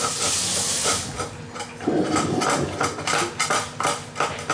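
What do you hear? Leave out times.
Cats licking and eating from food dishes, with small clinks and taps of the bowls.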